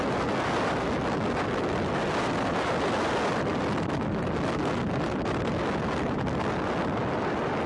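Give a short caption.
Strong wind buffeting the microphone: a loud, steady rushing noise with no let-up.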